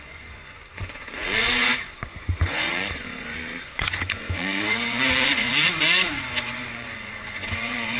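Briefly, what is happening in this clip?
Dirt bike engine revving up and down over and over as the throttle is opened and closed, heard from a mount on the bike, with loud rushing surges each time it opens up.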